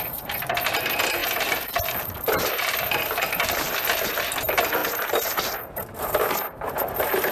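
Steel tie-down chain rattling and clinking as it is handled and pulled through, a steady run of small metal clinks with a couple of brief lulls near the end.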